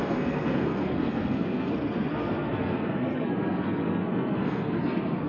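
Budd R-32 subway train rumbling away down the tunnel: a steady low rumble whose higher sounds thin out over the first few seconds as it recedes.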